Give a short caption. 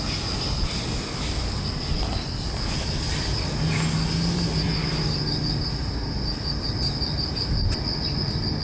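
Insects trilling in a steady, high, slightly pulsing chorus that runs without a break, with a few faint clicks along the way.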